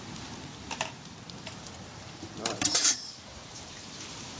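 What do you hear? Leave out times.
Handling sounds of washing fish.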